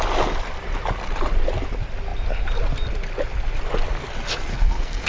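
A red drum being landed into a small boat: scattered knocks and splashy bursts of handling over a heavy low rumble of wind on the microphone.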